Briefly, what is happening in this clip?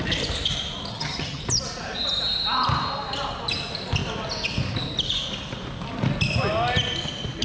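Basketball game on a hardwood court in a large, echoing gym: the ball bouncing, short high squeaks from sneakers, footfalls, and players calling out.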